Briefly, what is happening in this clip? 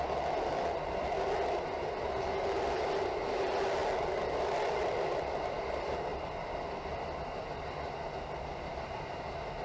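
Steady running noise of a local passenger train, heard from inside the carriage as it travels through a tunnel.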